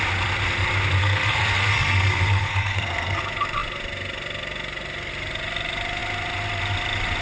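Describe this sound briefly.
Onboard sound of a racing kart's engine running at speed, its pitch rising and falling as the driver accelerates along the straights and lifts through the corners.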